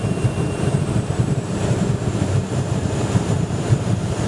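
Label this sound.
aircraft engine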